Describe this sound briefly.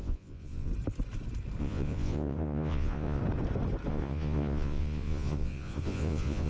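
Wind rushing over a GoPro camera's microphone on a fast downhill mountain bike run, mixed with tyres rolling over dirt and rock and the bike rattling over rough ground.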